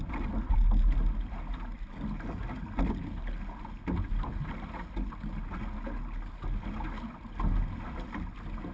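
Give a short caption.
Six-person outrigger canoe under way.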